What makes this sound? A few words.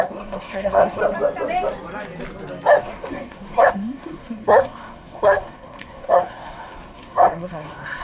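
dog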